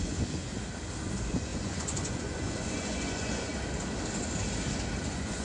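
Empty coal hopper cars of a long freight train rolling past close by: a steady rumble of steel wheels on the rails that does not let up.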